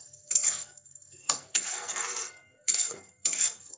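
Metal spatula scraping and knocking against a metal kadai while a dry drumstick-and-potato curry is stirred, in about six short scraping strokes.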